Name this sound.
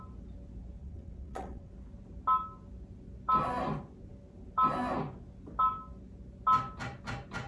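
embroidery machine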